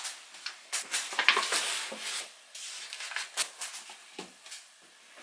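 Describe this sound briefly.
Paper flour bags and packets being handled and set down on a wooden countertop.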